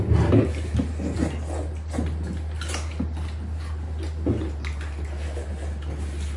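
Kitchen work sounds: water splashing, with small irregular knocks and clinks of pots and utensils and one louder knock about half a second in, over a steady low hum.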